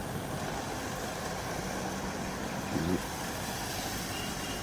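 Kubota tractor's diesel engine running steadily as it pulls a round straw baler across the field, with a short voice about two and a half seconds in.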